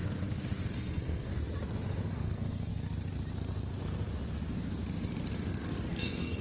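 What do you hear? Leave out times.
A column of motorcycles and scooters riding past in a continuous stream, their engines running together in a steady drone.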